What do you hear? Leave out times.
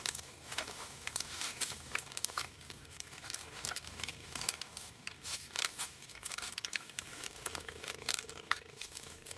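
Cardboard sleeve and plastic packaging of a Lunchables pizza kit being opened by hand: irregular crinkling, tearing and crackling as the clear plastic film is peeled back from the plastic tray, over a steady low hum.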